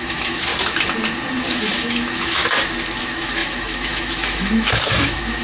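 Refrigerator handled while an egg carton is taken out: a brief double knock of things moved inside about two and a half seconds in, then the door pushed shut about five seconds in, the loudest thump.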